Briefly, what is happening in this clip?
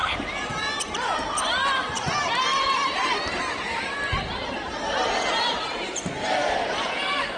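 Indoor volleyball rally on a hardwood court: sharp smacks of the ball being served and struck.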